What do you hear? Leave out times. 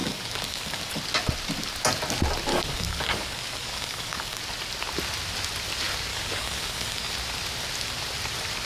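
Rain falling with a steady hiss.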